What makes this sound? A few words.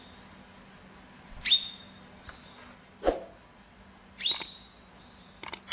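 songbird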